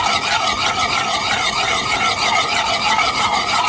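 Metal spoon beating egg and milk in a ceramic plate, scraping round the plate in a steady rhythmic rasp.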